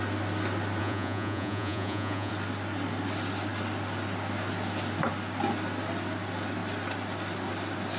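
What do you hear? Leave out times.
Kitchen clatter.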